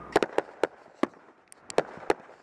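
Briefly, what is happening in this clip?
Aerial fireworks going off.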